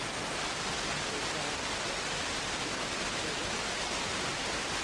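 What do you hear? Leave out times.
A steady, loud rushing noise, even across low and high pitches, that does not change.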